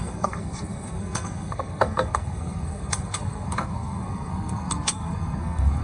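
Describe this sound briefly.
Metal spatula and ladle scraping and clinking against a large wok and a steel bowl, with scattered sharp clinks, over a steady low rumble.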